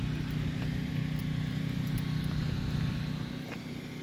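A small engine running at a steady speed, a constant low drone that eases slightly near the end.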